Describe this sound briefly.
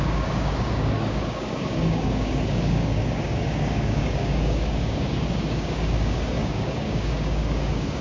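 Wind buffeting the microphone on the open deck of a moving river boat, a gusty low rumble, over the rush of the boat's engine and wake water.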